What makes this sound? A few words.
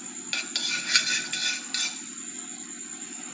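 cooking pot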